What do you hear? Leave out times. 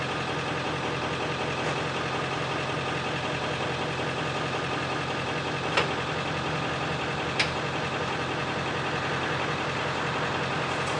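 Unimog 406 diesel engine idling steadily. A few sharp clicks sound over it.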